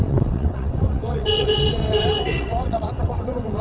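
A vehicle horn sounds two short toots about one and a half seconds in, over low street noise, followed by faint voices.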